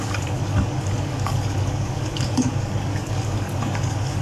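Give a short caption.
Hands mixing raw squid rings through beaten egg and seasoning in a plastic tub: scattered wet squelches and small clicks. A steady low hum runs underneath.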